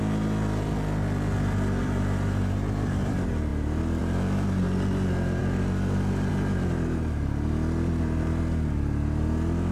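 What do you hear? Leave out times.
ATV engine pulling through deep snow.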